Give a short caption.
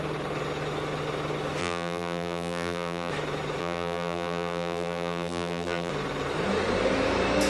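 Heuliez GX317 LPG-fuelled city bus engine idling steadily, heard from inside the passenger cabin, with a few faint clicks.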